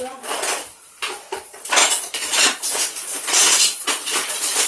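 Kitchen utensils and dishes being handled on a table: a series of short, irregular clinks and scrapes.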